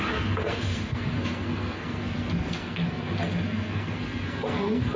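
Cubes of squash dropped by hand into a stainless steel pot of water: a few scattered soft knocks and plops over a steady low hum.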